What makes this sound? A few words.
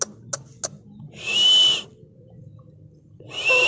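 rooster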